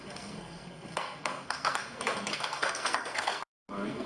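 A few people clapping, starting about a second in with irregular sharp claps over background chatter, cut off abruptly near the end.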